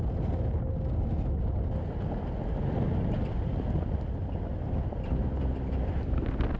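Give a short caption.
Strong wind buffeting the microphone: a dense low rumble that cuts in abruptly a moment in and holds steady.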